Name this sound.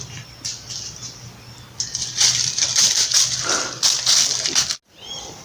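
footsteps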